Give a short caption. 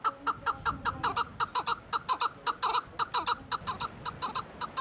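Chukar partridge calling.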